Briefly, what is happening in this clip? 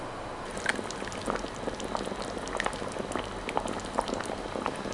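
Serving oden from a clay pot: small clinks and taps of a metal ladle and chopsticks.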